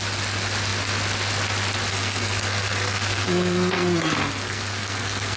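Beef in green chili paste sizzling steadily in a pan, with a short hummed 'mm' from a person about three and a half seconds in.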